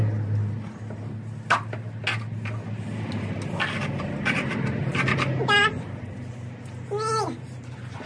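Steady low hum of a propane camping-shower water heater running, with scattered knocks and scrubbing from washing a pony's legs. About five and a half seconds in come two short, high-pitched cries, the second falling in pitch.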